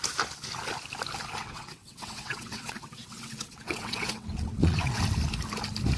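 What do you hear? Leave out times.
Shallow muddy paddy water sloshing and splashing in many small irregular splashes as people wade barefoot through a flooded rice field and grope in the mud with their hands.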